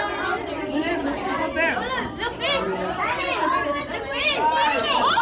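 A crowd of children and adults chattering and exclaiming excitedly over one another, with shrill high-pitched voices that grow louder near the end.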